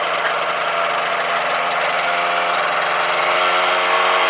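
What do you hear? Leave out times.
Rotax 582 two-stroke engine of a 1995 Ultravia Pelican ultralight running on the ground.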